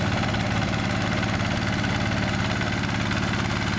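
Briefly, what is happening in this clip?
Yanmar TF85 single-cylinder diesel engine of a Quick G1000 hand tractor running steadily as the tractor's cage wheels work a flooded rice paddy.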